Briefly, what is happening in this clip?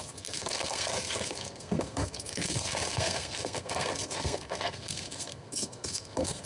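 Dried, powder-caked sponges and crumbly powder blocks being squeezed and broken by hand.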